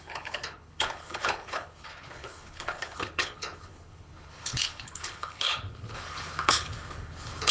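Irregular short metallic clicks and light rattles from a 10 mm socket on a T-bar handle being spun to back out a bolt. Near the end comes the knocking of the plastic rear fender being handled as it comes free of the frame.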